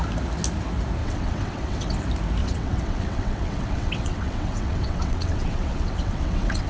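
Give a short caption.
Winter rain dripping: scattered single drops tick at irregular intervals over a steady low rumble.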